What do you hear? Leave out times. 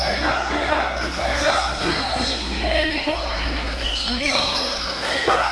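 Basketball players' sneakers squeaking on the gym floor and a basketball bouncing during play, with many short sharp squeaks, set against shouting voices and echoing in a large gym hall.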